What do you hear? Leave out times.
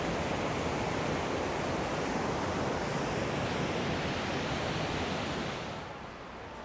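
Close waterfall: a steady, loud rush of falling water.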